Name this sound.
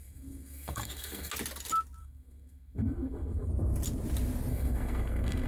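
truck engine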